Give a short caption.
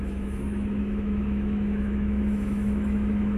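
Class 159 diesel multiple unit's underfloor Cummins diesel engine idling with the train standing at the platform, heard from inside the carriage as a steady hum over a low drone.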